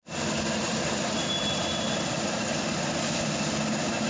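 Steady background hum and hiss, starting just after a brief silence at the start.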